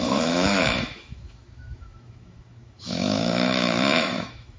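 A person snoring: two drawn-out snores about three seconds apart, each with a wavering pitch.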